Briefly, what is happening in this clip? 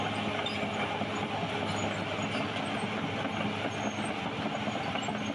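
Caterpillar D6R XL bulldozer's diesel engine running steadily under load as it pushes soil, a continuous drone with a regular pulsing beat.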